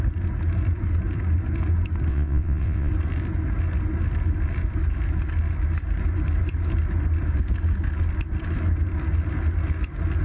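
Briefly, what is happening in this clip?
Steady, loud rumble of wind and road vibration on a seat-post-mounted GoPro Hero 2 as the bicycle rolls along.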